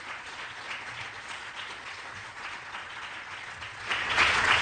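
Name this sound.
audience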